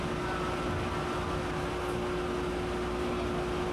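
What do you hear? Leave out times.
Cabin noise inside a Taipei Metro Wenhu Line Matra VAL 256 rubber-tyred train running at speed: a steady rumble with a steady humming tone held over it.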